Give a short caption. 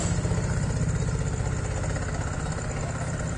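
A small engine idling steadily as a low, even hum, with a continuous high-pitched whine above it and a few faint clicks.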